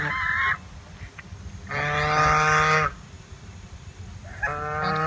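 White domestic geese honking: three calls, a short one at the start, a loud one about a second long one and a half seconds in, and another long one near the end.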